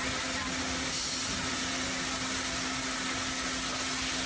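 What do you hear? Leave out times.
Four-head CNC mortise milling machine running, its spindle motors giving a steady hum.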